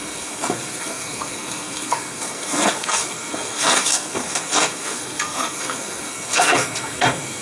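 Cylinder head being handled and settled onto the engine block over the head gasket: scattered metallic clicks, knocks and scrapes, in a cluster about two and a half to four and a half seconds in and again near the end, where the loudest knock falls.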